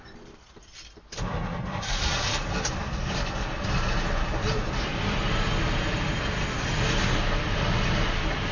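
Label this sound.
truck engine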